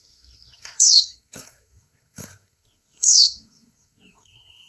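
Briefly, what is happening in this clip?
Female white-eye (pleci) calling.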